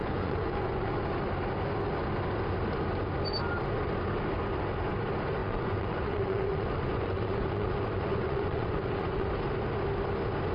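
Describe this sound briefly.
Case IH Steiger 620 QuadTrac tractor's diesel engine running steadily at about 1,800 rpm as the tractor drives at constant speed, heard inside the cab.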